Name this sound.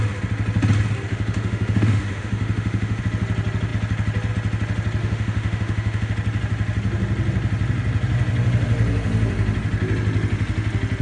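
motorcycle engine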